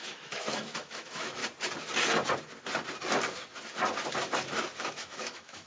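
Foil-faced insulation sheet crinkling and rustling as it is fed down between wooden boards and a fiberglass hull, in irregular crackles with a few louder bursts in the middle.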